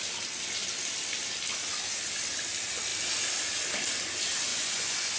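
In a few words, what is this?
water tap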